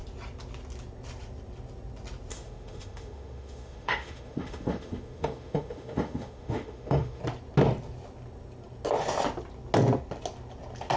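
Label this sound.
cardboard box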